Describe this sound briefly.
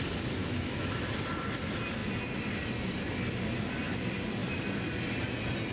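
A diesel freight locomotive in Canadian National paint sounds its horn for a grade crossing.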